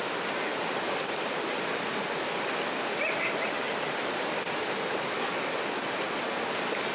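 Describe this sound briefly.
River rapids rushing steadily over rocks.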